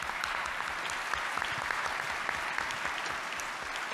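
Audience applauding: a dense patter of many hands clapping, with a few single louder claps standing out.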